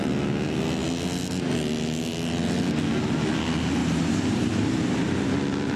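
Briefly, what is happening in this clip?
Several race-tuned 150cc four-stroke underbone motorcycles racing, their engines revving hard and overlapping, the pitch climbing through each gear and dropping away again as the bikes brake and accelerate through the corners.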